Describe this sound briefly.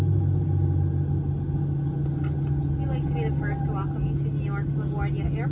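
Steady low rumble of a jet airliner heard from inside the cabin, engine and wheel noise with a constant hum, as the plane rolls along the runway after landing.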